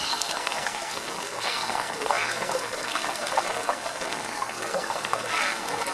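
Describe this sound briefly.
Shallow river rippling over rocks: a steady trickling.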